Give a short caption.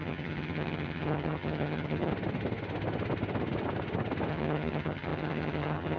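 Small boat's engine running steadily, with waves splashing and rushing against the hull as it pushes through rough, choppy sea.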